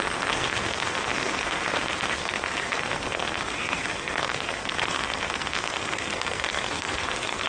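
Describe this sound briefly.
Light rain pattering steadily on a tarp.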